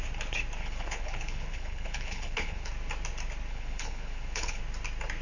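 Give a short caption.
Computer keyboard typing.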